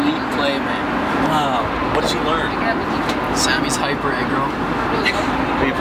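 Steady airliner cabin noise in flight, the drone of engines and rushing air, with indistinct talk over it.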